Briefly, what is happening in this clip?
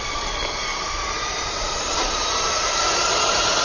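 Electric motor of a 1:10 scale Artin Nissan 350Z RC drift car whining as it drives on tarmac, its pitch rising and falling again and again with the throttle, over a steady hiss.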